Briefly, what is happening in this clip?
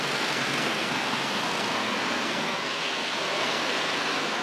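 Go-kart engines running on an indoor track, blending into a loud, steady din that echoes through the hall.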